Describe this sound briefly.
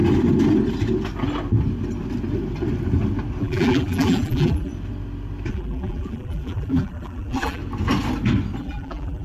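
Mini excavator's diesel engine running and working hard while it demolishes a building, with irregular crashes and clatters of breaking debris and sheet metal.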